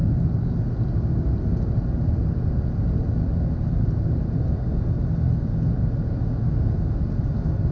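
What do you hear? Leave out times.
Steady cabin noise inside an Airbus A380 in its climb after takeoff: a deep, even rumble of its Rolls-Royce Trent 900 engines and airflow, with a faint steady high tone.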